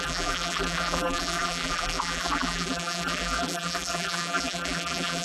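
Chopsticks stirring fresh blood mixed with water in a porcelain bowl for tiết canh. The liquid swishes, with light, irregular clinks and ticks of the chopsticks against the bowl.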